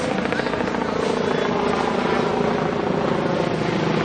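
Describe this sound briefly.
An engine running steadily: a continuous low drone with several steady tones and no change in pitch.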